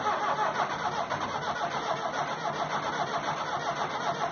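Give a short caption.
1975 Massey Ferguson 285 tractor's diesel engine: a few faint clicks.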